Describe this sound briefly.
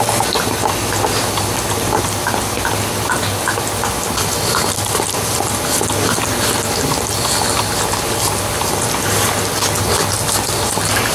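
Cairn Terrier gnawing a black rubber chew toy: soft, irregular clicks and squelchy chewing, over a low steady hum.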